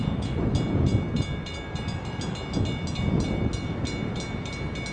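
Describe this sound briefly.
Steam locomotive pulling a passenger train away in the distance, with wind rumble on the microphone.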